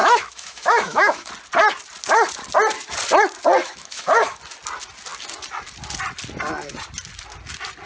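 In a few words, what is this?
dog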